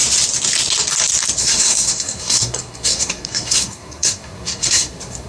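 Thin plastic wrapper crinkling as a cheese slice is peeled out of its packet: a run of sharp crackles that thins out after about three seconds and stops about five seconds in.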